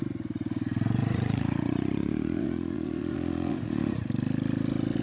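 107cc mini ATV's small single-cylinder four-stroke engine running at high revs, the pitch rising and falling with the throttle. The revs drop sharply and pick back up about four seconds in.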